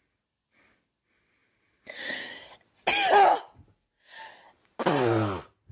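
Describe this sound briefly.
A woman's forced sneezes, brought on by tickling inside her nostril.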